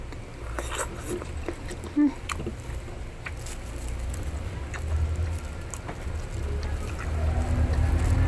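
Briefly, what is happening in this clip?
Close-up eating sounds of rambutan: chewing the fruit flesh and tearing open the hairy rinds, with scattered small clicks.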